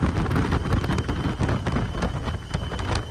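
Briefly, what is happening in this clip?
On board a 42-foot Fountain Lightning speedboat at speed: rushing wind and water spray over the steady run of its three Mercury Racing big-block V8 engines.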